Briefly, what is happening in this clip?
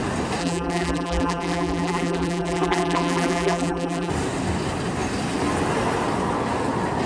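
Autorack freight cars rolling past close by: a steady rumble of wheels on rail with the clickety-clack of wheels passing over rail joints.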